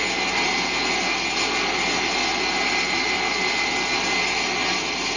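Table saw running, a steady whine over a broad rushing noise.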